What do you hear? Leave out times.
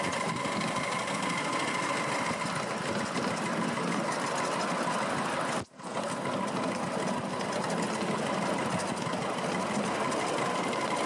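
Miniature 5-inch-gauge live-steam Krauss locomotive running along the track, a steady rapid chatter of exhaust beats and wheels on the rails.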